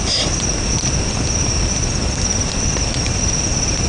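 Insects chirring steadily in a continuous high trill, with a few short clicks, two of them sharper, about a second and a half and three seconds in.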